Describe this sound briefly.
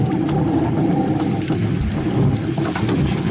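Wind buffeting the microphone aboard a Hobie 18 catamaran under sail, over the rush of water along the hulls.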